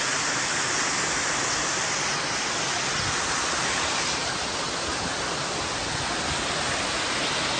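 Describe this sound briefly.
Steady rushing noise of flowing water, with no distinct events.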